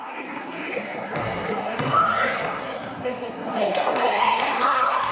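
Live court sound of a basketball game in a school gymnasium: a basketball dribbled on the hardwood floor, with players and spectators calling out over it.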